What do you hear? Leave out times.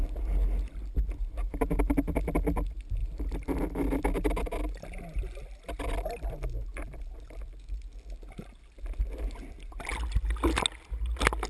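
Water rushing and gurgling against a speargun-mounted camera housing underwater as the spearfisher swims.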